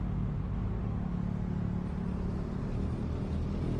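Steady low rumble of a diesel train, with a constant low engine hum underneath.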